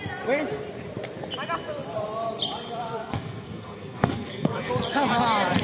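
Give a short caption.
Basketball bouncing on a hardwood gym floor with players' shouts and calls, echoing in a large sports hall.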